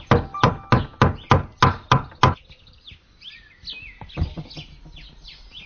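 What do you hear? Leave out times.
Cleaver chopping garlic cloves and dill on a wooden board. A few single strokes come first.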